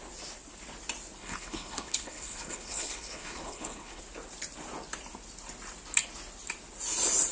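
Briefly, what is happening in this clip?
Close-up eating sounds: chewing and lip smacks, with fingers squishing and mixing rice and curry on a banana leaf, heard as scattered soft clicks and smacks.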